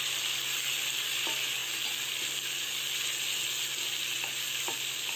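Sliced onions frying in oil in a kadai, a steady sizzle, stirred with a wooden spatula that scrapes and ticks against the pan a few times. The sizzle cuts off abruptly near the end.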